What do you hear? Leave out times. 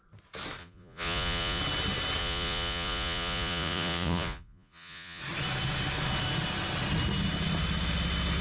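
DeWalt cordless drill drilling holes through the camper wall: a short burst, a brief one.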